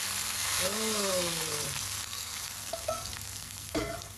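Hot cooking oil poured onto a green bird's-eye chilli and garlic sambal in a stone mortar, sizzling: a loud hiss that is strongest over the first couple of seconds and then dies down as the oil cools. A sharp knock near the end.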